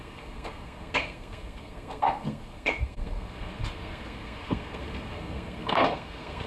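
Wooden cutting board and kitchen knife handled and set down on a wooden table: a few short knocks and clatters, the loudest near the end as the knife is laid on the board.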